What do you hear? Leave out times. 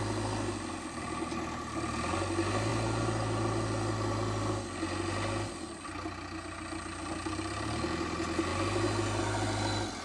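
JCB backhoe loader's diesel engine running, its revs rising and falling in steps as the machine moves.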